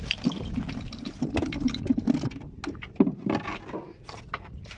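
Sea urchins and seaweed being shaken out of a nylon mesh net bag onto a styrofoam box lid: an irregular run of clicks, scrapes and rustles as the spiny shells drop and shift.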